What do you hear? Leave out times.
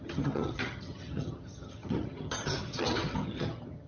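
Cavapoo puppies wrestling and playing with toys.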